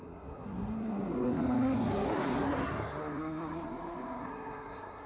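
2007 Porsche Cayenne S's 4.5-litre V8 accelerating past, its engine and exhaust note climbing in pitch as it approaches. It is loudest about one and a half seconds in, then drops in pitch and fades as the car pulls away.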